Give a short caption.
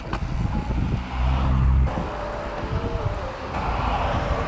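Wind buffeting an action camera's microphone while a mountain bike rolls along asphalt, with tyre rumble underneath.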